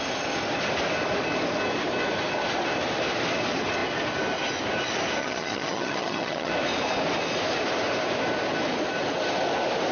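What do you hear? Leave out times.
Loaded autorack freight cars rolling past at speed: a steady, loud rumble and rattle of steel wheels on rail, with thin high-pitched wheel squeals coming and going.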